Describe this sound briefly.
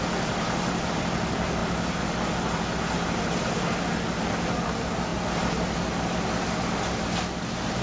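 Fire apparatus diesel engine running steadily, a constant low hum under a rushing noise.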